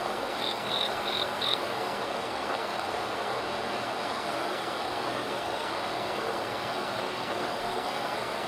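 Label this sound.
chirping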